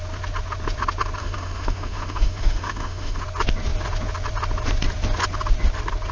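Fine nib of a Penbbs 480 fountain pen writing cursive on notebook paper: a continuous run of soft, irregular scratches and small ticks following the pen strokes, over a faint steady hum.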